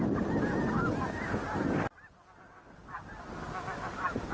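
A large flock of snow geese calling, many high honks overlapping. The sound cuts off abruptly about two seconds in, and the calling fades back up over the next couple of seconds.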